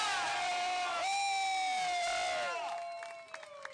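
Crowd cheering loudly, with long high-pitched whoops and screams held in two swells that die down about three seconds in. A few claps are heard near the end.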